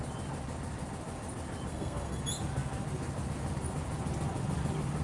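Steady low mechanical hum, with a single sharp click about halfway through.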